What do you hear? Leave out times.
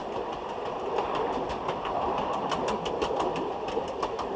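Wheels of a 760 mm narrow-gauge passenger coach rolling on jointed track, heard from directly beneath the coach: a steady rumble with sharp clicks as the wheels cross the rail joints.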